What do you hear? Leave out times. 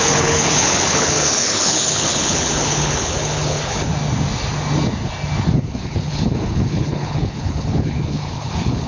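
Jet engines of a rear-engined T-tail airliner on approach, growing louder as it nears.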